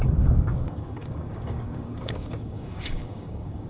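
Wind buffeting the microphone as a low rumble, strongest in the first second, with a few faint clicks and a short hiss about three seconds in.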